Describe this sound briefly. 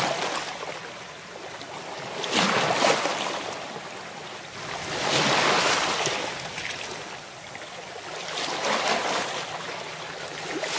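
Small sea waves washing onto a sand-and-pebble beach.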